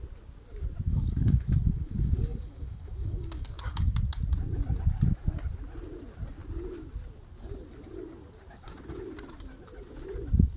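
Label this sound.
pigeon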